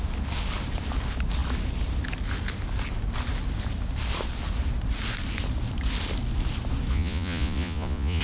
path of seasons, july meadow, piramida - tall grass lying, walking